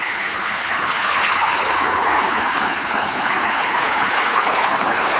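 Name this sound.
truck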